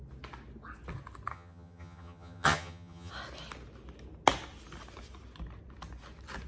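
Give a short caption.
Fingers scraping and rustling at a small paperboard product box, with three sharp snaps as its glued top flap is prised open.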